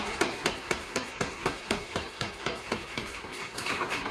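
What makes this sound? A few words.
power hammer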